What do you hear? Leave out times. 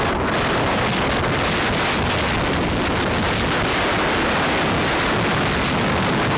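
Strong wind buffeting a phone's microphone: a loud, steady rush that pins the level near full scale, over rough water.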